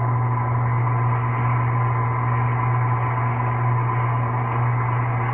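KitchenAid Classic Plus stand mixer running with its dough hook, mixing flour into a wet bread-dough mixture: a steady motor hum with a fainter, even higher whine.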